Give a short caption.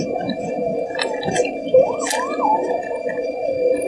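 Rustling and small sharp clicks from gloved hands handling a circuit board and its wires, over a faint steady hum.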